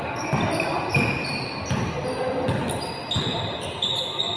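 A basketball bouncing on a hard indoor court amid running players, with short high squeaks of shoes on the floor, echoing in a large gym.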